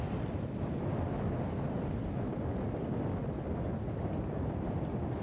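Steady wind buffeting the microphone, over the wash of waves on the open sea.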